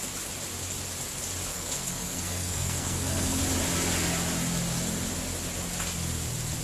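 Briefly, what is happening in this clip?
Steady background hiss.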